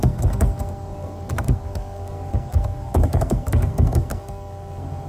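Typing on a computer keyboard: quick runs of key clicks in several bursts, with a pause near the end.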